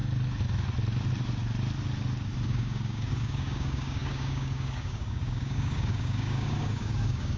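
Suzuki KingQuad ATV's single-cylinder engine running steadily at low throttle as the quad crawls through mud, with a steady low hum and no clear revving.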